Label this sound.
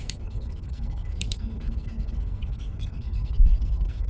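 room tone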